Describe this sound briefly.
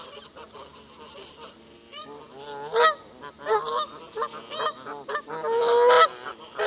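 Canada geese honking repeatedly in bouts of short calls.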